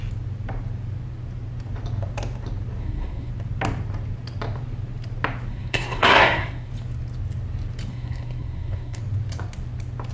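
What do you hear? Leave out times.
Small clicks and taps of metal tweezers and small phone parts being handled and fitted into a Sony Xperia Z3's frame.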